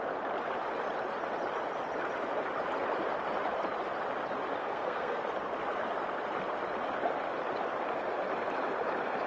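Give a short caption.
A shallow, stony river rushing over a riffle: a steady wash of running water.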